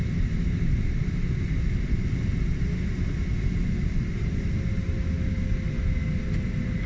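A floatplane's engine and propeller running steadily, heard from inside the cabin as the plane moves across the water on its floats, with a faint steady whine over the noise.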